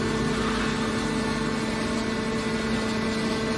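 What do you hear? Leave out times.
Hydraulic scrap metal baler's electric-motor pump unit running with a steady mechanical hum at a constant pitch.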